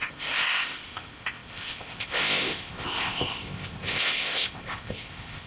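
A string mop swished across the floor in several short strokes, with a few light knocks, over the low hum of an old soundtrack.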